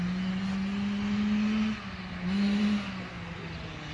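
A small engine running with a steady note that rises slowly as it is revved, eases off about two seconds in, then picks up again briefly.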